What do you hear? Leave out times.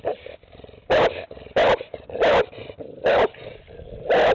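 A pit bull–type dog barking.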